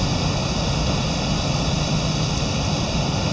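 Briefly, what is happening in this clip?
Steady rush of heavy river flow pouring through a dam's open spillway gates and churning the tailwater.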